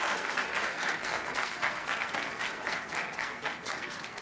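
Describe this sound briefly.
Audience applauding.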